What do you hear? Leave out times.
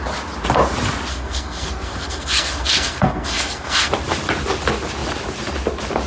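Wooden rolling pin knocking and rolling on a wooden worktable while a large, thin sheet of samsa dough is wound onto it and spread out, with soft rubbing of dough and hands.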